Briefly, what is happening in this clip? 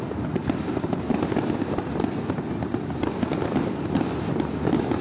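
Fireworks display going off, a dense crackle of many quick pops and bangs from fountains and aerial bursts, with no break.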